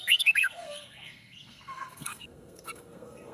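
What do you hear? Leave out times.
Red-whiskered bulbul singing.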